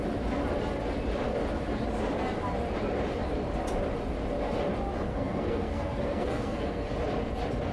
Antwerpen, Belgique - Groenplaats metro station
A long walk into the Groenplaats metro station (it means the green square, but today nothing is green here !). Starting with an accordion player. After, some metros passing in the tunnel, with strong rasping, and at the end, a girl singing something I think it's Alela Diane, but I'm not quite sure (to be completed if you recognize !).
Antwerpen, Belgium